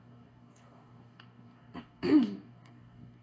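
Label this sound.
throat clearing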